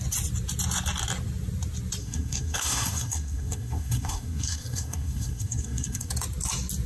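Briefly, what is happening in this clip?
Scissors cutting around a paper flower cut-out: several sharp snips spread out, with paper rustling between them.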